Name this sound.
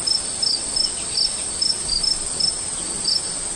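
cricket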